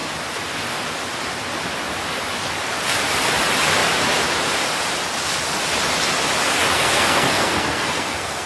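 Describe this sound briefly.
Ocean surf.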